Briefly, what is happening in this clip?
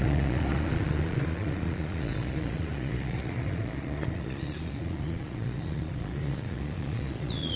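Low engine rumble of a passing motor vehicle.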